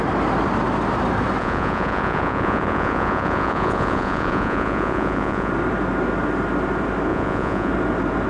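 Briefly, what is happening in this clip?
Fire engine's diesel engine running steadily.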